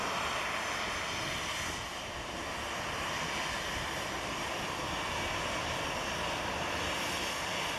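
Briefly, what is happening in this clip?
Boeing 737-700's CFM56 turbofan engines whining and rumbling at low power as the airliner taxis past on the runway.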